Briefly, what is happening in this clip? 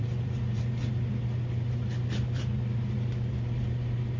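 Steady low machine hum, with a few faint ticks and scrapes from a knife skinning a stone flounder fillet on a plastic cutting board.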